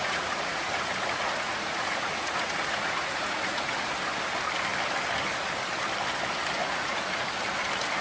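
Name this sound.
rain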